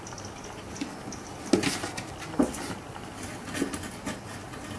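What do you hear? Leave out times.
Chihuahua puppy and kitten scuffling at play, claws tapping and paws scuffing on a wooden floor. Light scattered taps.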